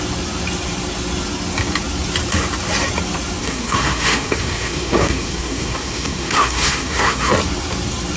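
Chef's knife chopping crisp cooked bacon on a plastic cutting board: short, irregular taps as the blade comes down on the board, about one every second or so.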